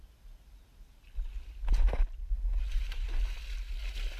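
A bass hitting a topwater frog lure at the surface with a sharp splash about one and a half seconds in, then thrashing on the line while the water splashes and churns. A low rumble on the microphone runs under it from just before the strike.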